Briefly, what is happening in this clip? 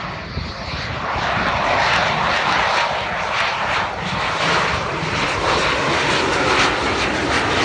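F-16 fighter jet's engine roaring through a low pass.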